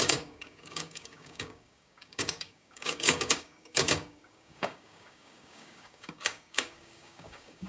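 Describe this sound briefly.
Facit C1-13 hand-cranked mechanical calculator: a series of loud, separate clacks as keys and levers are set.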